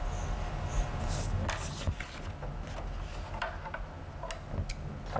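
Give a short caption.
Pencil scratching on brown construction paper as shapes are drawn.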